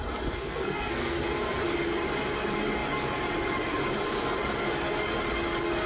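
Cooling equipment of a cell-site equipment shelter running: a steady whooshing mechanical hum with a few held tones, picking up at the start and then holding even.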